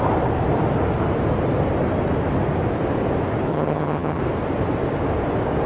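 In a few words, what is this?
wind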